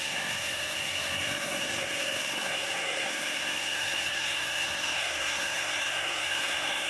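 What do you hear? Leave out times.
Ryobi cordless drill running at a steady pitch, boring the quarter-inch hole through the steel center reinforcement brace under the rear package shelf.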